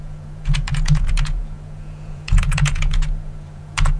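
Computer keyboard typing: a single keystroke at the start, then two quick runs of keystrokes, one about a second in and one about two and a half seconds in.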